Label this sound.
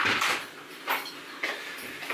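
door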